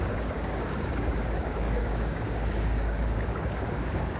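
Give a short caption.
Creek water rushing steadily over a shallow riffle.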